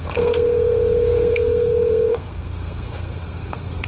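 Telephone ringback tone heard through a phone's speaker while an outgoing call rings: one steady ring about two seconds long, starting after a few light clicks. This is the sound of the call ringing, not yet answered.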